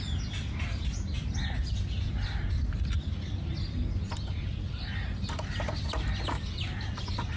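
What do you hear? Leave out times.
Outdoor ambience: small birds chirping over a steady low rumble, with scattered sharp taps.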